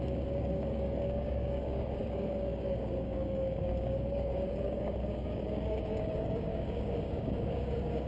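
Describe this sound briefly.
Hummer H3T Alpha's 5.3-litre V8 running under light load as the truck drives slowly off-road on a dirt trail.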